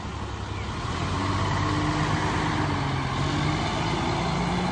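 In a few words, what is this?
bus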